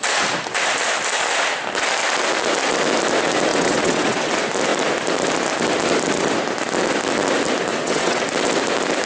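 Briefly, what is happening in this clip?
Twelve Thor Lucifer 16-shot firework cakes fired together: golden-tail shots whistling up and ending in bangs, in a dense continuous barrage.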